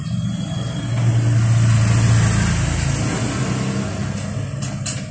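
Scooter engine running steadily. It swells louder about one and a half seconds in, then settles back, and a couple of sharp clicks come near the end.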